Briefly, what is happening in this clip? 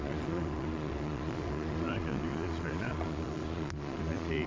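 An engine runs steadily below, a low even hum that holds through the whole stretch.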